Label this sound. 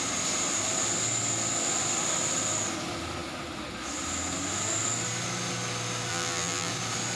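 truck engine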